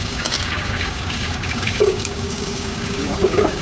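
A spanner working on bolts under the car, with a sharp metallic click about half a second in and another about two and a quarter seconds in, over a steady faint hum.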